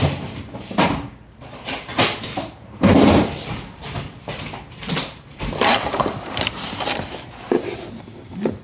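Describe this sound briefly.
Handling noise from a cardboard product box: a run of knocks, clicks and scrapes as it is cut open with a knife and turned in the hands.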